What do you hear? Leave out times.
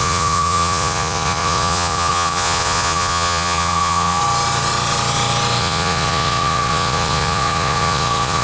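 Electric drum floor sander running steadily while sanding a hardwood floor, heard right up against the machine: a constant motor hum with a steady high whine over it.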